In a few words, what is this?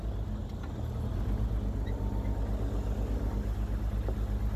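vehicle engine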